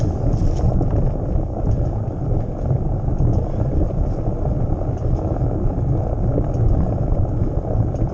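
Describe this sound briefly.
Mountain bike rolling over a dirt track, heard from a handlebar-mounted camera: a steady low rumble of wind on the microphone and tyres on the ground, with occasional faint clicks.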